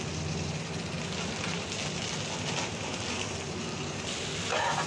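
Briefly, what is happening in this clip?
Jackfruit sabzi with onions sizzling in a metal pan.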